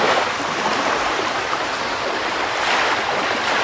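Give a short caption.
Ocean surf.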